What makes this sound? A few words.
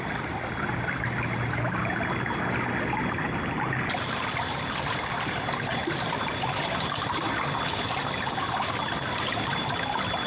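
stream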